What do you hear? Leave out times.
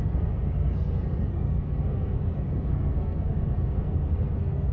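Steady drone inside the cab of a Mercedes Actros lorry cruising on a motorway: diesel engine hum mixed with road and tyre noise, heaviest in the low range and unchanging throughout.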